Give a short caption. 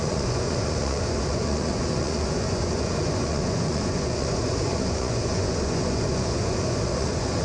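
Steady cockpit noise of an A-10 Thunderbolt II in flight: its twin General Electric TF34 turbofans and the airflow heard inside the cockpit, a constant rush with a high whine over it.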